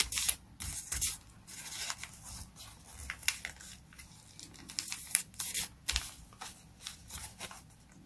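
Sheet of colour paper rustling and crinkling in the hands as it is folded and creased, a string of short, irregular crackles.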